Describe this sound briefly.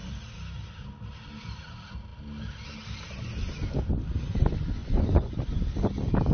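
Small electric motor and geared drivetrain of a 1/24-scale Losi Micro rock crawler whirring as it pulls a trailer over dirt.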